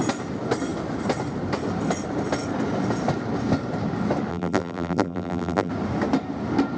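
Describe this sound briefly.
Railway passenger coach running along the track, a steady rumble with frequent irregular clicks and knocks from the wheels over the rails, heard from inside the carriage.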